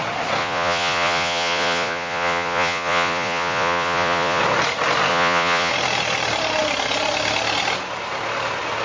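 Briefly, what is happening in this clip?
Diesel engine of a tractor with a rear log grab running steadily under load as it drives through mud.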